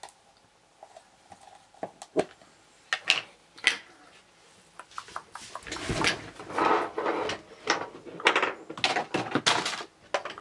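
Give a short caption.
Craft supplies being handled on a wooden desktop: paper and card rustling, with scattered clicks and knocks as a plastic ink pad case and a small plastic box are set down and opened.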